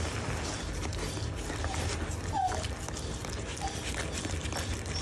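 A Jack Russell terrier whimpering briefly about two and a half seconds in, with a fainter whimper about a second later, over soft rustling on the bedding.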